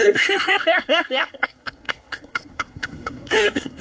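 Men laughing in quick repeated bursts, pausing about one and a half seconds in, when a series of sharp clicks is heard, then laughing again near the end.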